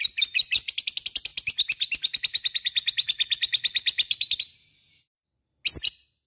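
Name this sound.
lovebird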